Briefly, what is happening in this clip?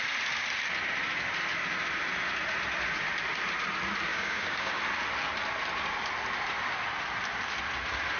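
O scale model steam locomotive, a mid-1940s F. W. Gresham Wabash J-1 Pacific, running along the layout track: a steady mechanical whir from its drive with many small clicks of wheels on the rails.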